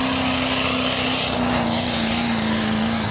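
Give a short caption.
Diesel pickup truck's engine held at full throttle under load, pulling a sled.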